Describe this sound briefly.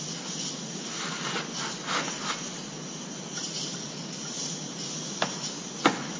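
A Detroit 3-53 engine front cover and its parts being handled on a workbench while new seals are fitted. There are a few sharp metal knocks and clicks.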